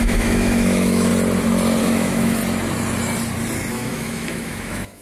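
A motor vehicle's engine running past on the street, its steady hum slowly fading away, cut off abruptly near the end.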